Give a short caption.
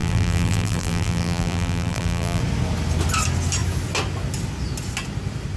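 A steady low rumble, with scattered sharp clicks and clanks of metal cooking utensils and pan lids as pancakes are lifted from their pans, cut and new batter is ladled in.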